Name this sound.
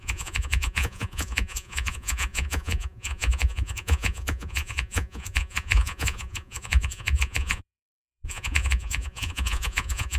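keyboard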